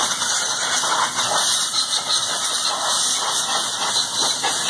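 Compressed-air blow gun hissing in uneven surges, blowing off a crankshaft during engine reassembly.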